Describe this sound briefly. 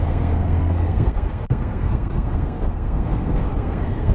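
Honda Monkey 125's single-cylinder four-stroke engine running steadily on the move, under heavy wind rush on the microphone.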